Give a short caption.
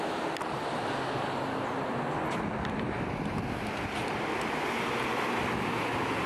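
Baltic Sea surf breaking on a sandy beach as a steady wash of noise, with wind buffeting the microphone.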